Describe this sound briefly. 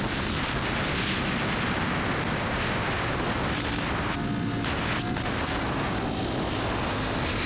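Sport motorcycle heard on board at highway speed: the engine runs steadily under a heavy rush of wind noise.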